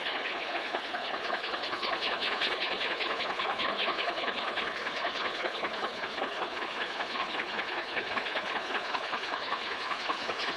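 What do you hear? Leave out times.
Steam locomotive 131 060 working hard at speed.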